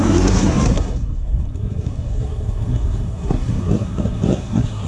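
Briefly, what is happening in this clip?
KTM 250 EXC two-stroke dirt bike engine running as it is ridden along a dirt trail, revving up and down with repeated short throttle rises.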